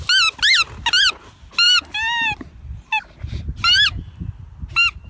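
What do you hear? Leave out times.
A dog chewing a red rubber squeaky toy, making it squeak.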